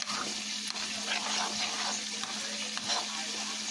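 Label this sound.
cooking food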